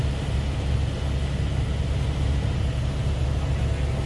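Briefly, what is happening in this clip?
Helicopter turbine and rotor noise heard inside the cabin: a loud, steady low drone with a faint steady whine above it.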